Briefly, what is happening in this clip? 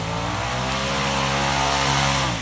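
Polaris side-by-side UTV engine revving hard as it drives out of a mud hole.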